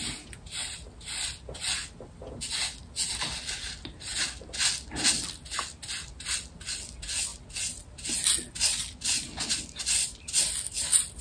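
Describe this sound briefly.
Makeup brush sweeping loose, unglued gravel scenery off a diorama base.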